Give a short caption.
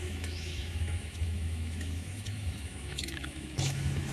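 Steady low outdoor rumble of background noise.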